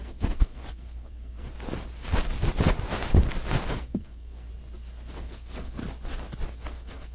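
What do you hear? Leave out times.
Cotton swab rubbing and scratching on the silicone ear of a 3Dio binaural microphone, as in ASMR ear cleaning.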